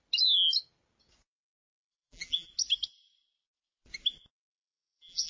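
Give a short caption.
European goldfinch calling: short, high chirps in loose runs with pauses between them, and now and then a longer note that slurs downward.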